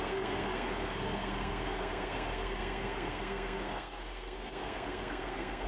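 Class 158 diesel multiple unit pulling away along the platform, its engine drone fading as it moves off. A short hiss comes about four seconds in.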